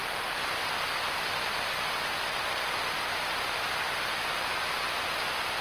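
Steady, even hiss of background noise at a forest stream, with no calls, splashes or other events.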